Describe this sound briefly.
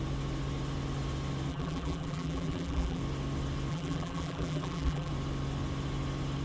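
Helicopter in flight: a steady, unchanging drone of rotor and turbine with a constant low hum.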